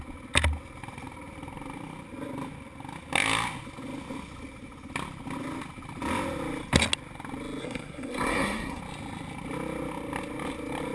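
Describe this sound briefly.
Single-cylinder four-stroke dirt bike engine, a Honda CRF450X, running as it rides a rough trail.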